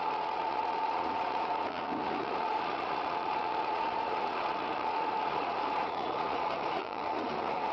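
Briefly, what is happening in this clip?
Backhoe engine running steadily up close, with a constant high whine over it as the boom and bucket work.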